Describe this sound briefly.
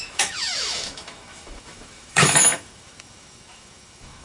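A door hinge creaking with a drawn-out squeal as the door swings.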